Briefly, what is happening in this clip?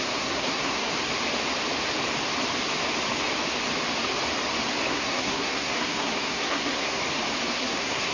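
Water rushing over rocks at a forest waterfall, a steady, unchanging rush.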